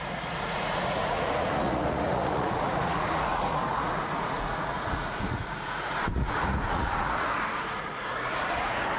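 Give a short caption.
Passing road traffic: several vehicles going by close, their tyre and engine noise swelling and fading one after another, the last of them a van.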